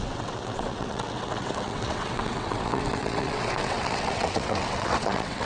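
Tyres of a Volvo SUV crunching slowly over a gravel road as it drives up and passes, growing louder, with small stones popping and crackling under the tyres most thickly in the second half.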